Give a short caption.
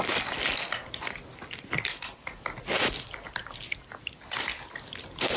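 A dog chewing on a toy: an irregular run of faint crunches and bites.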